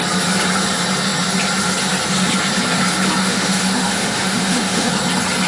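A bathroom tap runs steadily into a small washbasin while hands are washed under the stream.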